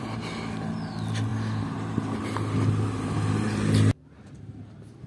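A motor vehicle's engine running close by with a steady low hum, growing louder over about four seconds, then cutting off suddenly; fainter street sound follows.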